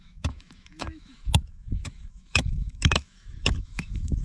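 A short-handled digging tool striking and chipping into stony earth at the bottom of a hole, sharp strikes coming about twice a second at an uneven pace.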